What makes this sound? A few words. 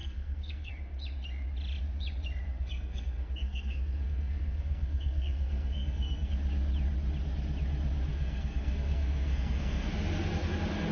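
train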